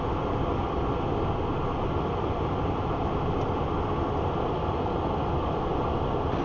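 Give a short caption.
Steady cockpit noise inside a Cessna Citation Encore business jet on final approach with landing gear down and flaps at land: an even, low sound of airflow and turbofan engines that stays constant.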